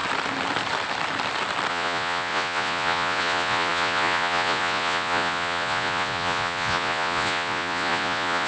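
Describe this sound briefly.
Steady monsoon rain falling, an even hiss.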